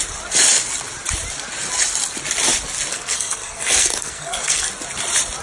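Footsteps crunching through dry fallen leaves on a wooded slope, an irregular step about every second.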